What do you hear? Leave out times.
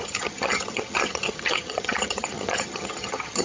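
Close-miked chewing of soft, sticky kinako-coated cinnamon chigiri mochi: a dense run of small, sharp, wet mouth clicks.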